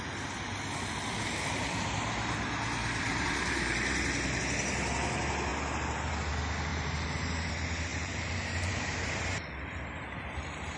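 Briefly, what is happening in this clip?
Road traffic beside a roundabout.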